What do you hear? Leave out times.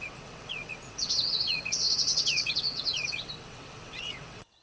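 Small songbirds chirping and singing: many short high chirps and quick sweeping whistled notes, with no steady rhythm.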